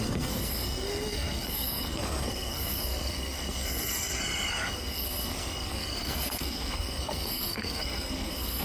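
Small dog gnawing a green dental chew stick: faint chewing with a few short sharp clicks of teeth on the chew.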